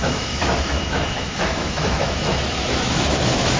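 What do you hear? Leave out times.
Steam-hauled passenger train rolling past, its wheels clicking steadily over the rail joints.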